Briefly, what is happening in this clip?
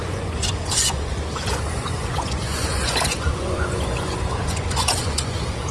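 Water trickling and draining into a storm drain.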